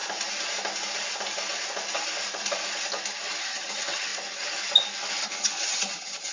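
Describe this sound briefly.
Hand-cranked plastic spiral vegetable slicer (Maison à vivre KS006) cutting half a cucumber into long spaghetti strands: a steady scraping, cutting noise as the crank turns.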